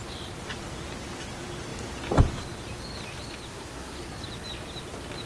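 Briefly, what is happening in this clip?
Small birds chirping in short calls over steady outdoor background noise.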